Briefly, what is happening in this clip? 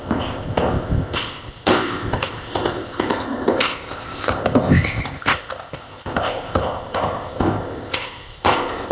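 Skateboard wheels rolling on concrete, with repeated sharp clacks of the board: tail pops, landings and board slaps.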